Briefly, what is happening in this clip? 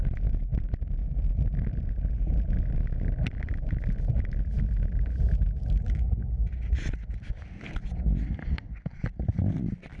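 Skis running and scraping over packed snow at speed, heard through a GoPro strapped to the ski boot: heavy low wind rumble on the microphone with many sharp knocks and rattles as the boot-mounted camera jolts.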